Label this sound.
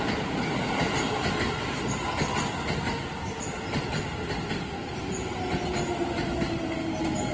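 train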